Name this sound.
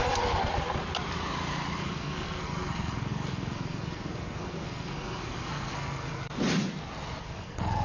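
motorcycle engine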